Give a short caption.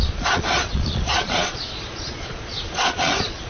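A steel cleaver cutting squid on a wooden chopping board.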